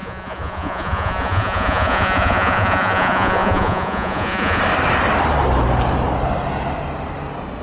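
Two vehicles passing close by on the road one after the other, their tyre and engine noise swelling up and fading away. The first is loudest about three seconds in, the second about five and a half seconds in.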